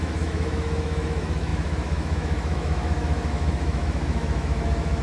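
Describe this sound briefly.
Norfolk Southern diesel-electric freight locomotive idling at a standstill: a steady low engine rumble that grows gradually louder.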